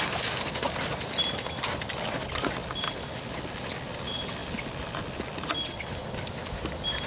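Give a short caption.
A horse's hooves beating on sand arena footing as it works at canter, a running series of soft hoofbeats and knocks.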